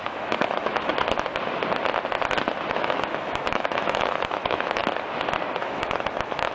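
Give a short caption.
Fireworks display: a rapid, continuous run of pops and crackles over a steady rushing noise.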